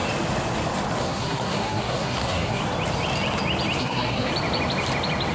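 A bird trilling: a fast run of short repeated high notes, about seven a second, starting about two and a half seconds in and lasting some three seconds, over a steady outdoor hiss.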